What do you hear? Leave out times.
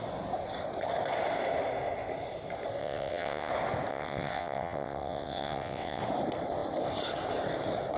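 Pickup ice hockey play: skate blades scraping and carving the ice, with several sharp clacks of sticks hitting the puck or the boards.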